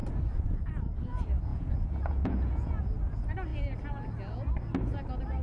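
Aerial fireworks shells bursting: three sharp bangs about two and a half seconds apart.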